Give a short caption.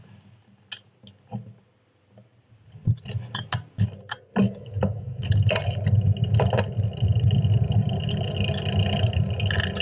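Bicycle being ridden, heard from a handlebar camera.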